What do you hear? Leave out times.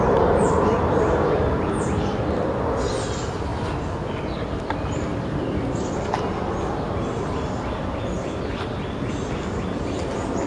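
Outdoor ambience.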